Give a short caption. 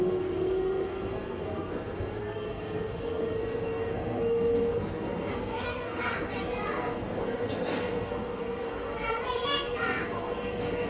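Light rail tram heard from the driver's cab.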